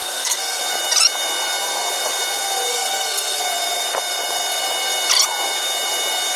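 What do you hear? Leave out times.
Lead burning on an industrial battery's cell connectors.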